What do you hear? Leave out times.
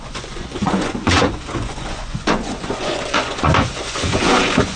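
Scattered knocks, clicks and clatter of containers and locker doors being handled as cleaning and oil-change supplies are put away, over a steady low hum.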